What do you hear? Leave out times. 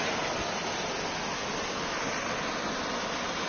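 Waterfall pouring over rocks into a stream, a steady rush of water.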